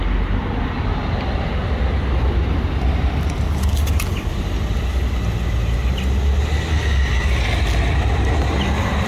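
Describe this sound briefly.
Road traffic on a nearby street: cars passing, their rumble swelling and fading.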